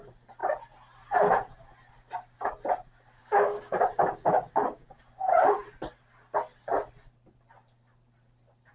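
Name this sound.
sponge scrubbing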